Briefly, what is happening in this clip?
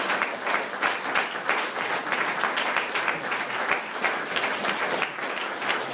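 A small audience applauding: many hands clapping together without letup.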